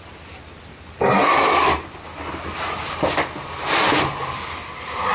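Drywall knife scraping wet joint compound across a ceiling in two short strokes, with a couple of light clicks between them.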